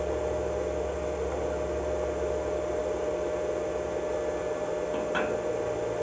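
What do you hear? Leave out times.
Steady machine hum with a constant whine, typical of a welding machine switched on and idling with its cooling fan running, no arc struck.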